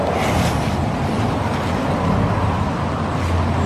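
Steady outdoor background noise, an even rush with a low hum that grows stronger in the last half second.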